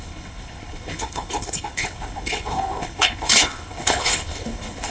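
Chickens clucking in short pitched calls. A couple of sharp clinks of steel dishes being handled come about three and a half seconds in and are the loudest sounds.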